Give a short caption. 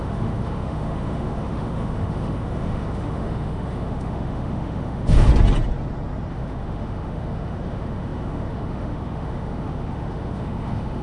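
Semi truck on the road, heard from the cab: a steady engine and road rumble.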